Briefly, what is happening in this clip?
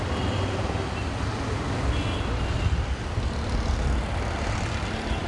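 Heavy mixed road traffic of cars, buses, motorcycles and auto-rickshaws, with a steady low engine rumble. Vehicle horns toot now and then.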